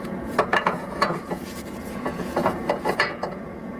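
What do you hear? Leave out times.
Steel bracket clinking and scraping against the truck's steel frame rail as it is worked into place by hand: a string of irregular sharp metal clicks and knocks.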